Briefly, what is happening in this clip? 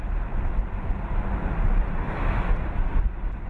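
A car driving at road speed.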